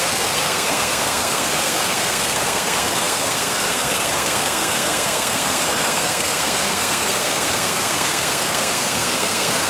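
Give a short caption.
Waterfall cascading over rock ledges at a cave mouth: a loud, steady rush of falling water.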